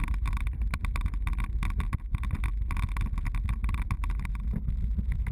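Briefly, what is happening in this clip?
Road bicycle riding over cobblestones: a constant hard, fast rattle of the bike and camera shaking on the setts, mixed with wind on the microphone.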